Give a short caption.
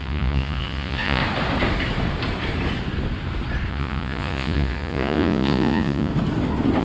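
Motorbike ride noise: wind buffeting the action-camera microphone over the rumble of the bike and road.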